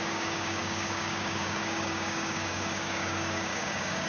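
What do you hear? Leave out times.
Heavy logging truck's diesel engine running steadily under a load of logs, a constant low hum with heavy mechanical noise.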